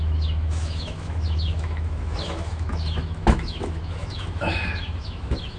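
Small birds chirping repeatedly in short, falling chirps, over a low steady hum. A single sharp click about three and a half seconds in, and a brief rustle near the end as gear is handled.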